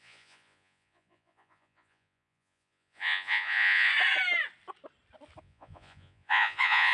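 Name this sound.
rooster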